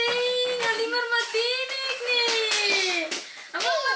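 Baby vocalizing in long, drawn-out, high-pitched vowel sounds, with a short break near the end before starting again.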